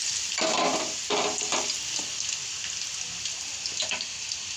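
Chopped onions sizzling in hot oil in a metal pan, freshly added. There are a few louder crackles in the first two seconds, then a steady, quieter sizzle.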